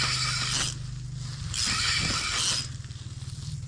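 Spinning reel on an ice fishing rod working against a hooked fish, in two zipper-like buzzing bursts about a second long each, a second apart.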